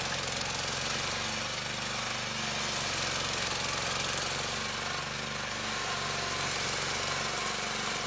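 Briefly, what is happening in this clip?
Remote-controlled four-wheeled lawn mower's small petrol engine running steadily as the mower cuts through grass and brush.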